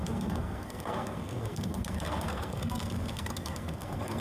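Typing on a laptop keyboard: an irregular run of quick, light key clicks, over a faint low steady hum.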